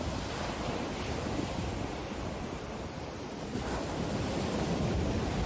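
Ocean surf breaking on a beach, with wind. A continuous wash of water noise whose low rumble swells from about three and a half seconds in as a wave comes in.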